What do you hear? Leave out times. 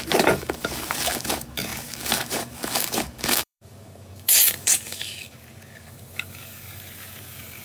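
Hands squeezing and kneading soft, airy slime, giving dense runs of sticky crackling and popping clicks as trapped air pockets burst.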